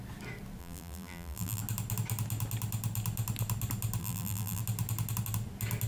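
Rapid, evenly spaced clicking over a low hum, from a computer being operated while the on-screen chart scrolls. It starts about a second in and stops near the end.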